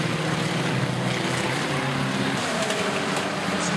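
Engines of several banger racing cars running as they lap a short oval, a steady mix of engine drones whose pitches shift as the cars speed up and slow down.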